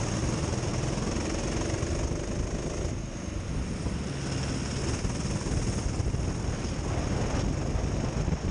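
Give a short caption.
Onboard sound of a Honda-powered Prokart racing kart: the engine rises in pitch as it accelerates out of corners and drops back each time the driver lifts, several times over, with wind noise on the microphone throughout.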